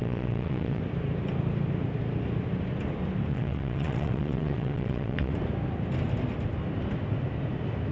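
Diesel locomotive's engine running with a steady low drone as it rolls slowly over the yard tracks, with a few faint clicks.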